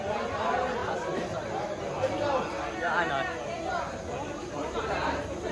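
Many people talking at once: overlapping chatter of a crowd gathered around a table, with no single voice standing out.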